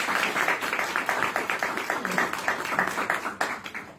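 Audience applauding a welcome, the clapping dying away near the end.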